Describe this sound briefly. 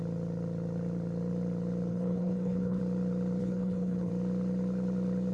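BMW N54 straight-six engine starting.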